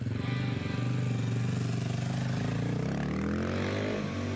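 Pocket bike engine running with a fast putter and a steady pitch, then revving up with a rising pitch about three seconds in and dropping back near the end.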